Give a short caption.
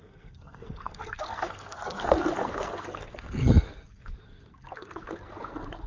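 Shallow water sloshing and splashing as a shark moves through it at the water's edge, with a couple of low thumps.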